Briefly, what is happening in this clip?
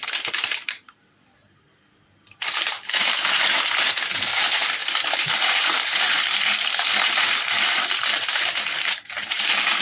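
Plastic instant-noodle packet crinkling and rustling as it is handled and worked open.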